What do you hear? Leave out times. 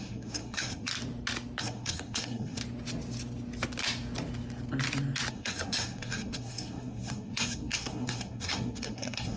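Tarot cards being shuffled and handled: irregular sharp snaps and slaps of cards, over a steady low hum.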